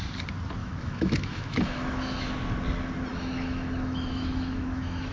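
Wind buffeting the microphone over low water noise around a kayak, with two sharp knocks about one and one and a half seconds in, and a steady low hum starting about one and a half seconds in.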